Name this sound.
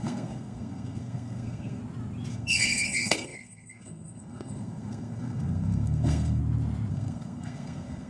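softball bat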